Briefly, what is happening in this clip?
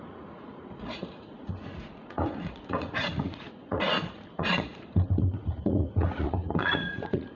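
Kitchen utensils knocking and scraping on a wooden chopping board while a squash is peeled.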